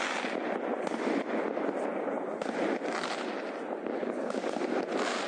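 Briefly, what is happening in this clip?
Many aerial fireworks and firecrackers going off at once: a dense, unbroken crackle of pops and bangs.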